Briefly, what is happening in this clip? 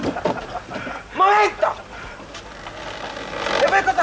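Indistinct voices speaking in short, broken snatches.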